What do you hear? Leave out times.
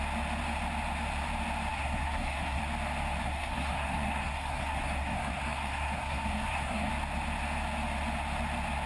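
Single-engine light aircraft in level flight, its engine and propeller making a loud, steady drone with no change in pitch or power.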